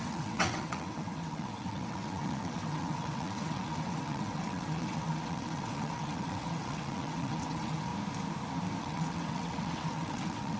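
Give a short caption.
Steady whir of a kitchen range hood fan running over the stove.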